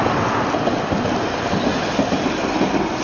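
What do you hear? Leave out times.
Steady road traffic noise with an old Kagoshima City Tram 500-series streetcar (car 501) passing below.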